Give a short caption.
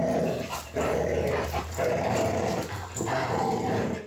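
Two Rottweilers growling as they tug a motorcycle tyre between them in a play-fight.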